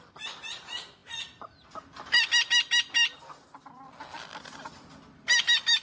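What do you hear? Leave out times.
Red-breasted parakeet giving loud, harsh, nasal calls in quick runs of several at a time, with short pauses between the runs.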